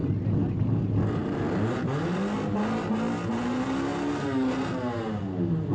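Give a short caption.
A loud exhaust on a modified Shōwa-era Japanese car being revved for an exhaust-sound contest.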